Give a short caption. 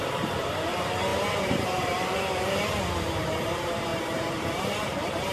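Tree-service machinery running. A steady low engine drone comes first.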